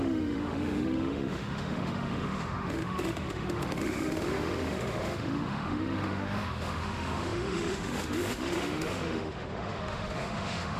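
Off-road dirt bike engine revving up and down over and over, its pitch rising and falling every second or so as the throttle is worked on a rough trail.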